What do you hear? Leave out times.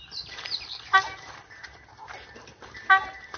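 Two cows walking on a soft dirt track, their hooves treading with soft scattered thuds, amid high chirping.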